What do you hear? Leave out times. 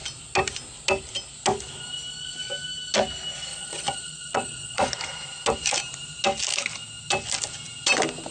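Repeated sharp blows of a bladed hand tool cutting into a log to dress its face flat.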